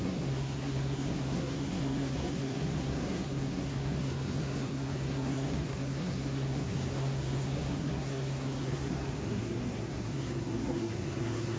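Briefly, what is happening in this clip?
Jet boat's engine running steadily over the rush of water and wind.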